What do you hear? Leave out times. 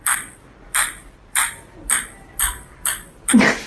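A small ball bouncing on a hard tiled floor: about a dozen sharp, ringing pings that come ever closer together.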